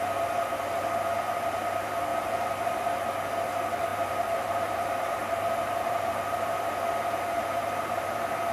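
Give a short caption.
Cine film projector running: a steady mechanical whirr with two constant hum tones over a hiss, unchanging throughout.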